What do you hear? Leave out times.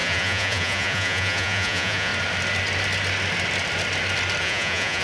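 Model train running on a layout's track: a steady low rumble with a faint high whine and hiss.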